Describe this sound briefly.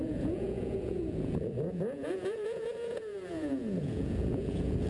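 Motorcycles riding slowly in a group, their engines running with a steady low rumble.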